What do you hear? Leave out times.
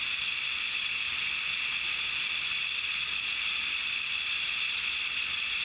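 Steady in-flight noise of an aircraft heard from a camera mounted on its wing: a constant high rush of airflow over the engine and propeller drone, unchanging throughout.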